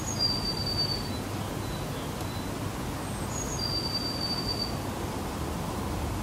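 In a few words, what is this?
bird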